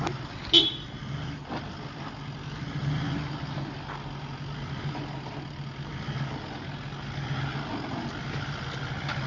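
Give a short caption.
Four-wheel-drive engine running at low revs while crawling over deep ruts, the revs swelling and easing several times.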